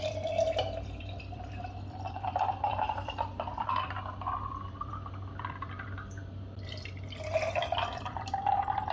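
Iced tea poured from a pitcher over ice cubes into a glass mason-jar mug, the filling note rising steadily in pitch as the glass fills. After a short break, about seven seconds in, a second glass starts filling, its note rising again.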